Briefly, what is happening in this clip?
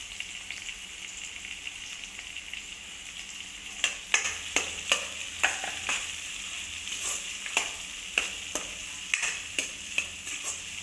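Chopped onion and tomato, with garlic-ginger paste just added, sizzling steadily in hot oil in a kadhai.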